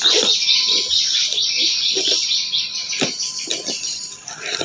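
A bird chirping a rapid series of short falling notes, over a knife sawing and scraping through a taped cardboard box, with a couple of sharp clicks about three seconds in.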